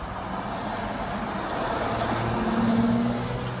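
Car cabin noise while driving: steady road and engine noise that grows gradually louder. A steady low hum joins it about two and a half seconds in, for about a second.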